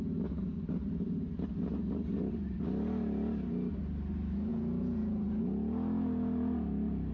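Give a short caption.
ATV engine running under way, its pitch rising and falling over and over as the throttle is opened and eased.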